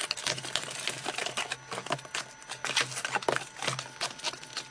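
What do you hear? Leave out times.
Cardboard boxes and plastic packaging being handled.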